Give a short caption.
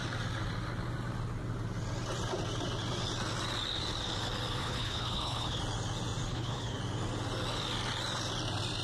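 Electric motor and gear drive of a Tamiya TL-01 radio-controlled rally car whining as the car speeds past several times. The whine rises and falls in pitch, over a steady low hum.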